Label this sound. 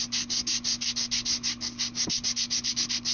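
sanding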